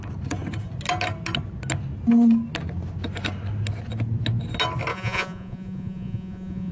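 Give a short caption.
Wrench clicking and clinking against the brass fuel shutoff solenoid on a Briggs & Stratton carburetor bowl as the solenoid is worked loose. The sound is many sharp metal clicks and taps in irregular runs.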